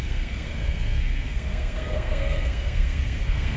Strada Izvor, București, Romania - exhibtion ambience Causescu Palace
another ambience from the Center of Contemporary Art